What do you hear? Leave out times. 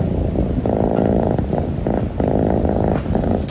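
Siamese cat purring while being stroked on the head and chin.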